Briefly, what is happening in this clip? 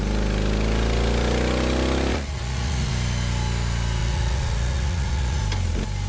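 A BMW R 1250 R boxer twin with an HP Sports silencer.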